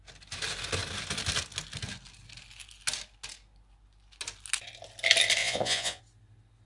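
Dried lemon peels crackling and rustling as a hand scoops them off a mesh drying tray and drops them into a plastic blender cup, in several bursts with a short click near the end.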